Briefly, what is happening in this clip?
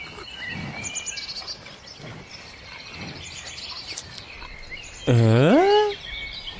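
A cat crunching dry kibble from a bowl.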